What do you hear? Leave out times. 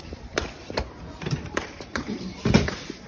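A thin plastic bag crinkling in irregular sharp crackles as a loaf of bread is bagged by hand, with a few short murmured voices.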